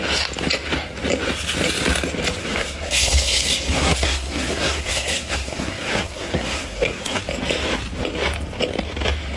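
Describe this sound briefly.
Close-up biting and chewing of humidifier frost: many crisp, irregular crunches following one another as mouthfuls of frost are bitten through.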